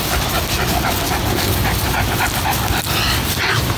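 A dog breathing in short, faint puffs close by, with a louder puff near the end.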